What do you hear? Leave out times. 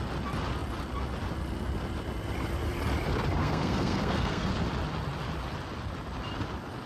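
Road traffic on a busy multi-lane city road heard from a moving vehicle: a steady mix of engine and tyre noise.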